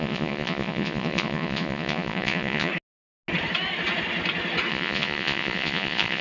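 Belt-driven village flour mill (atta chakki) running steadily as it grinds wheat into flour, with a regular knocking of about three beats a second. The sound cuts out completely for a split second a little before the middle.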